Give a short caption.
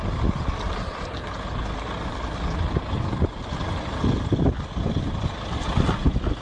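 DAF CF articulated lorry's diesel engine running as the rig manoeuvres slowly at low speed.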